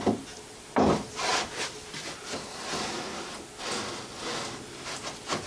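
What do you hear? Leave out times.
Wooden router sled being shoved and bumped along its wooden rails by hand.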